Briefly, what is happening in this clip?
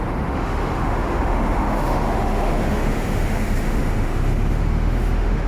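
Road traffic.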